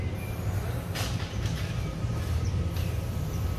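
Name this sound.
spray can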